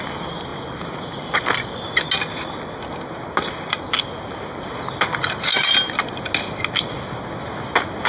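Metal tent-frame poles being handled and fitted together: scattered clicks and clinks, with a louder cluster of knocks about six seconds in.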